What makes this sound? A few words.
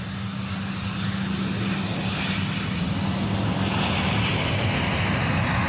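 jet engine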